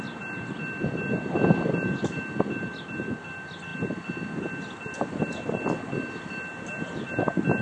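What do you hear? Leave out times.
Railroad grade-crossing warning bell ringing steadily as a train approaches, over irregular low rumbling noise and small bird chirps.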